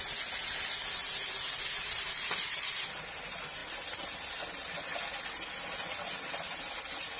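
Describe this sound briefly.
Steady rush of water from a waterfall, an even hiss strongest in the highs.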